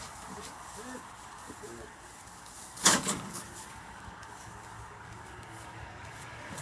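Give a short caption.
Goats bleating a few times in short high calls.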